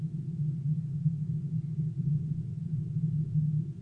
Klondike Park Lake Bridge Labadie Hum, Augusta, Missouri, USA - Labadie Hum
Hydrophone used as contact mic attached to metal bar of bridge that sits on frozen lake surface captures hum of Labadie Energy Center.